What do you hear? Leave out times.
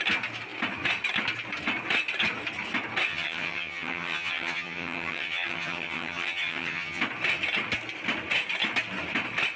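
Bolt-making machines running with a fast, unbroken metallic clatter, steel bolts clinking as they drop from the machine into its chute and onto the pile.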